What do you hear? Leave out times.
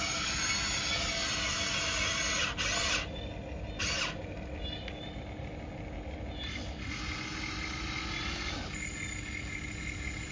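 Huina 1594 RC excavator's electric motors and gearing whining as the boom, arm and turntable move, the pitch wavering as the motors work.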